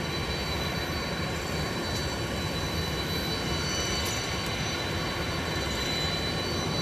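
Boeing 747-400's jet engines running at taxi idle: a steady rush with a few high, constant whine tones.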